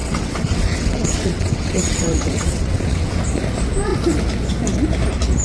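Small songbirds in bare trees giving brief, thin, very high-pitched calls every second or so, faint, with a few soft knocks between them.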